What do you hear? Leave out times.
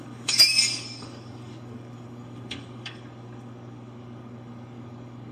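Water running steadily through a drinking fountain and down its drain, over a constant low hum.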